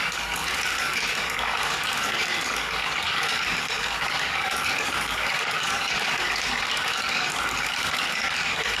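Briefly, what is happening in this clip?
Wooden marble machine with a stair lift mechanism running: a dense, steady clatter of clicking wooden parts and balls rolling along the wooden tracks.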